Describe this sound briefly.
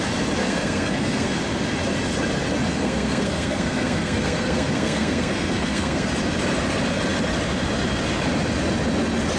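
Freight train's covered hopper cars rolling past close by: a steady, loud rumble and clatter of steel wheels on the rails that holds constant throughout.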